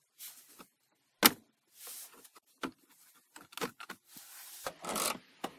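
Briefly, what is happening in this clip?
Scattered sharp clicks and knocks with some rustling as plastic car interior trim is unscrewed and handled with a screwdriver.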